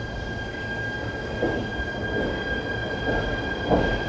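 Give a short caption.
Shinano Railway SR1-series electric train moving off along the tracks, its wheels clacking irregularly over rail joints and points.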